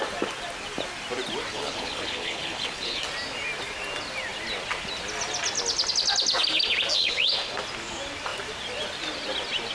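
Songbirds chirping in woodland. About five and a half seconds in, one bird sings a loud, quick phrase of rapid notes falling in pitch that ends in a couple of downward sweeps. A single sharp click sounds right at the start.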